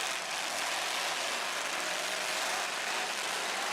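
Several demolition derby cars' engines running hard as the cars push against each other in the mud, a dense, steady din.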